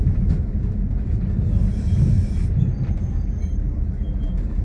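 Heritage diesel multiple unit on the move, heard from inside its front cab: a steady low rumble of the diesel engine and the wheels running over the track.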